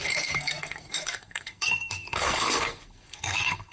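Ice cubes dropped into glassware, clattering and clinking against the glass in three quick rounds, with a metal ice scoop knocking among them.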